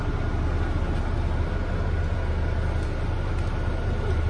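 Interior of a moving shuttle bus: a steady low engine and road rumble with a thin, constant whine above it.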